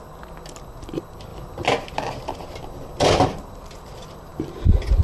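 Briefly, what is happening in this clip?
Power-supply cable connectors being unplugged and pulled out from inside an open PC tower case: scattered sharp plastic clicks and rattles.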